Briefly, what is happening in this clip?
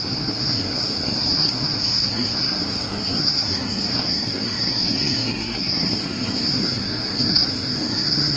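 Dense insect chorus in farm vegetation: a steady, high, evenly pulsing trill that runs without a break.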